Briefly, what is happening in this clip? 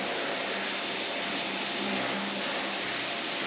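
STIHL pressure washer running, its jet of water spraying onto concrete walls, a steady loud hiss with the machine's motor under it. It starts abruptly just after the opening and runs without a break.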